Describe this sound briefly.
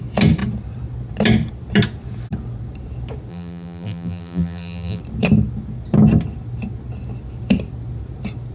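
Knife cutting around the head of a bullhead catfish on a plastic cutting board: irregular clicks, taps and a few sharper knocks of the blade against the skin and board, over a faint low hum.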